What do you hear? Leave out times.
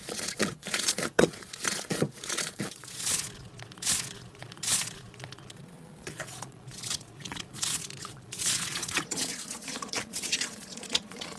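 Hands squeezing and pressing slime and foam beads, making a steady run of crisp crackles and squishes.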